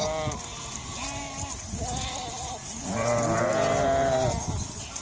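A flock of sheep bleating, several animals calling and overlapping, with the fullest burst of calls about two and a half to four and a half seconds in.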